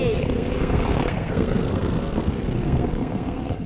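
Wind buffeting the microphone in an irregular low rumble, over a faint steady engine hum that stops just before the end.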